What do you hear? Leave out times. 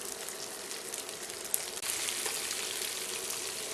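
Marinated fish pieces sizzling and crackling in hot mustard oil in a non-stick frying pan, with light scrapes and knocks of a metal slotted spatula against the pan as the fried pieces are lifted out.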